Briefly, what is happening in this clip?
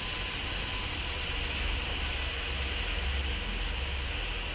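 Steady outdoor ambience: a continuous insect drone in two high, even bands, over a low steady rumble.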